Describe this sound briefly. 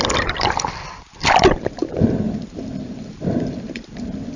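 Underwater water noise picked up by a diver's camera: gurgling and bubbling.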